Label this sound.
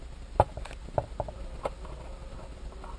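handling noise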